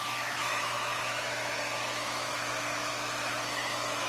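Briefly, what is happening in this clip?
Handheld Revlon hair dryer running continuously, a steady blowing whine with a thin tone on top, blowing across wet acrylic paint on a canvas.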